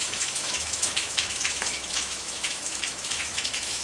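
Persian cat scratching and digging in granular cat litter in a plastic litter box to bury its waste: an irregular, gritty crackle of litter grains being raked and pattering against each other.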